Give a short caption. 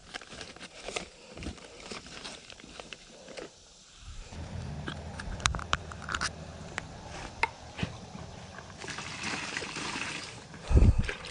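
Hands working and crumbling peat moss and soil in a plastic wheelbarrow, with small rustles and crackles.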